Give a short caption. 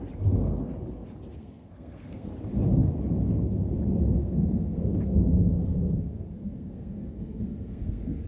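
Rolling thunder.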